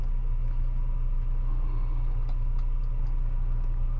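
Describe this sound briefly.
A loud, steady low hum that does not change, with a few faint clicks over it.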